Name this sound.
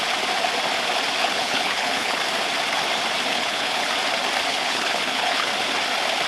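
running water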